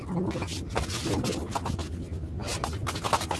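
Rustling and scattered light clicks and knocks from hands handling a massage chair's padded covers and fittings during assembly.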